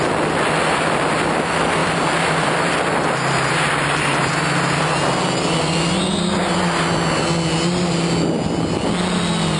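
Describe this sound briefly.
Multirotor drone's electric motors and propellers whirring, heard close up from the onboard camera: a steady hum under a rushing noise.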